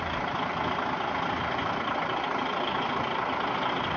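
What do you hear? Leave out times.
A DAF XF 95.530 truck's 12.6-litre straight-six diesel engine idling steadily.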